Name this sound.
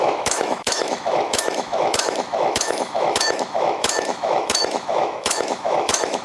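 pistol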